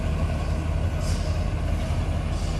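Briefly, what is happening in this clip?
Heavy diesel farm machinery running steadily in the field: the working Balkar combine harvester and the machine carrying the camera, a constant low engine hum.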